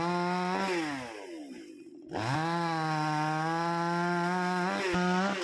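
Two-stroke chainsaw revved twice. A short burst rises in pitch and dies away, then about half a second later a longer run holds at steady high speed before dropping off near the end.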